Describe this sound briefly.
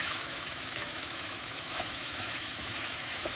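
Diced celery root sizzling as it fries in olive oil with onion and carrot, stirred with a wooden spoon, with a few sharp clicks of the spoon against the pot.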